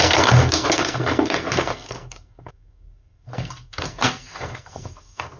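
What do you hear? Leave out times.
Small plastic toy food pieces being lifted out of a clear plastic blister tray and clacking against it and each other: a fast, irregular run of small clicks and clatter.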